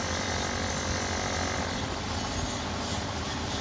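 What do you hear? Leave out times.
Hand tools and metal parts clicking, knocking and scraping.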